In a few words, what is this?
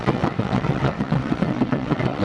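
steam locomotive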